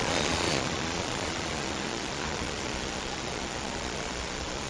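Steady rushing noise of wind and breaking ocean surf on a beach, with the wind buffeting the microphone.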